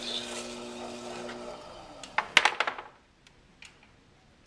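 Electric potter's wheel running with a steady motor hum while a cut-off wire is drawn under a freshly thrown clay plate with a scraping hiss. About two seconds in, the hum slides down as the wheel is stopped. A quick cluster of sharp clacks follows, then a few faint clicks.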